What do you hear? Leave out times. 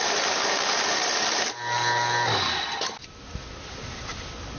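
A wood lathe spinning a wooden blank while a hole saw cuts into it, in several spliced stretches.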